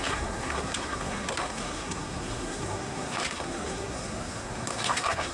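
Water splashing and trickling with a few short, sharp knocks and clicks, as a hooked crucian carp is brought in and landed.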